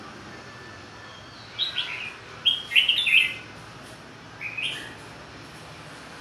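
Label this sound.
bulbul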